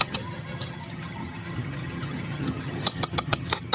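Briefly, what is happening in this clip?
Hammer tapping on the steel pressure plate of a Fiat 480 tractor clutch at its fingers.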